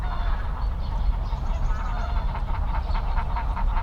07:00 Berlin, Buch, Moorlinse - pond, wetland ambience
Deutschland, 4 October 2021